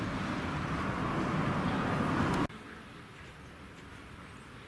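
Loud vehicle noise, growing slightly louder, that cuts off abruptly about two and a half seconds in, leaving quieter street background.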